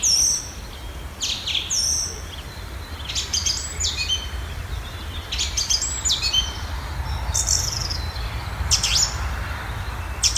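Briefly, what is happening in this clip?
Songbirds chirping and singing.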